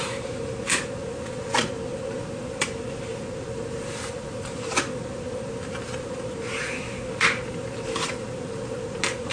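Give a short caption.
Tarot cards dealt one at a time onto a cloth-covered table: irregular sharp clicks as cards are flipped and set down, with soft swishes of cards sliding into place. A steady faint hum runs underneath.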